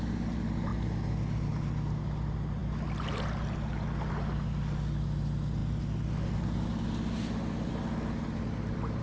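Motorboat engine running steadily, a low drone that holds for the whole stretch.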